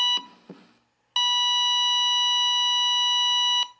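Heart monitor beeping: one short beep, then a long steady flatline tone of about two and a half seconds that stops sharply near the end. The flatline is the monitor's signal that no heartbeat is being picked up.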